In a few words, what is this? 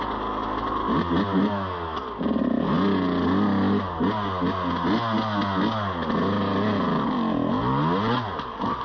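dirt bike engine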